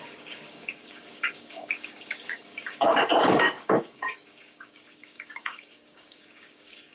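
Kitchen clatter: bowls and utensils knocked and set down on a counter, loudest in a burst about two and a half seconds in, with small clinks around it.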